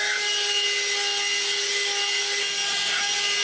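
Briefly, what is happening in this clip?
AGARO Extreme handheld wet & dry car vacuum cleaner running with its nozzle worked directly over seat fabric and floor carpet: a steady high motor whine with a rush of suction air and a couple of brief clicks.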